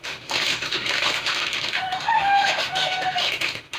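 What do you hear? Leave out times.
Thin cardboard product boxes being folded and handled: crisp clicks, creases and rustling in quick irregular succession.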